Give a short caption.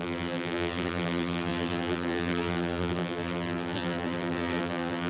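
Steady, loud traffic noise of a busy city street, with motor vehicles running continuously and no single event standing out.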